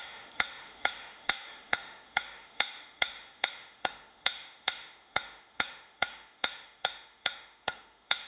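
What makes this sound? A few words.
hammer and anvil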